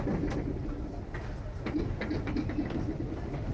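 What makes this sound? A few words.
bowling pins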